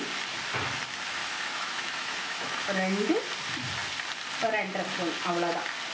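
Chicken pieces frying in oil in a kadai, a steady sizzle.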